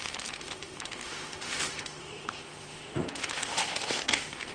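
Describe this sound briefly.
Clear plastic bags of model-kit parts sprues crinkling as they are handled, in several bursts with small clicks.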